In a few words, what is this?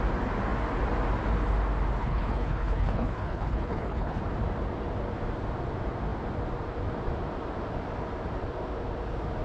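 traffic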